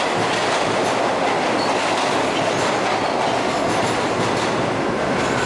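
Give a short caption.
R68 subway train pulling out and running past along the platform: a steady, loud rumble of steel wheels with quick clicking over the rail joints.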